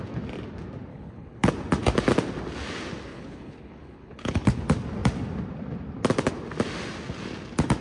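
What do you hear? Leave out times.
Aerial fireworks display: shells bursting in a rapid, irregular series of sharp bangs.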